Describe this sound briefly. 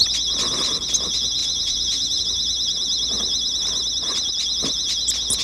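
Two continuous high-pitched trills hold steady pitches throughout.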